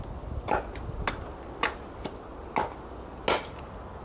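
Five sharp knocks of wood being struck, unevenly spaced about half a second to a second apart, the last one the loudest.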